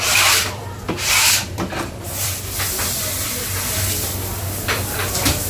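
Hand scraper pushed across a plastic cutting board, two scraping strokes in the first two seconds, then two light knocks about five seconds in over a low steady hum.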